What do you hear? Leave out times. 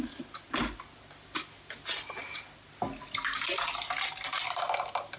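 A few clicks and a knock as a plastic food processor bowl is handled.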